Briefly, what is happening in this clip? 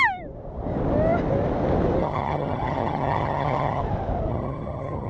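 Steady rush of wind buffeting the action camera's microphone as the tandem paraglider flies.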